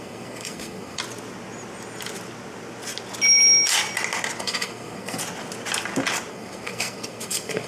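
A paper-wrapped business card rubbing and scraping across wet silicone on the bottom of a wooden case, with light paper rustles and small taps from the hands. About three seconds in comes the loudest burst of scraping, with a brief high tone over it.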